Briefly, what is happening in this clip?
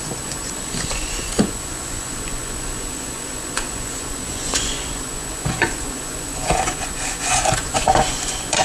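Chef's knife and hands working raw sauger fillet pieces on a cutting board.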